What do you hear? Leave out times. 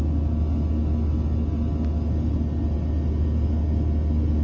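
Steady cabin drone of a Boeing 737 airliner in flight: turbofan engine and airflow noise heard inside the cabin, a loud deep hum with a few steady tones above it.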